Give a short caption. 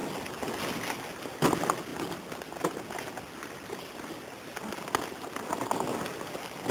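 Footsteps scuffing and crunching on the rough floor of a disused railway tunnel, in an uneven walking rhythm.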